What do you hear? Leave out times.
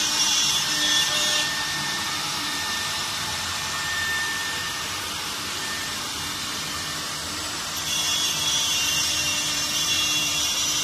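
CNC wood router running on MDF.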